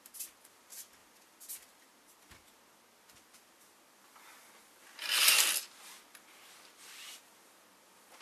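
Soft rustling of bedding and clothing as a sleeper shifts under the blankets: a few small scratchy rustles in the first two seconds, then one louder rustle about five seconds in and a fainter one soon after.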